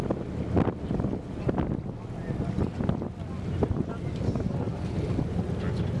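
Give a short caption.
Wind buffeting the microphone in uneven gusts on the open deck of a tour boat, over a low rumble of the boat moving through the water.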